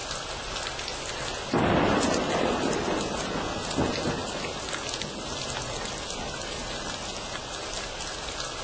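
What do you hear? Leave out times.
Steady rain falling.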